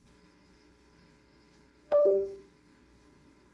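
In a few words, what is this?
hum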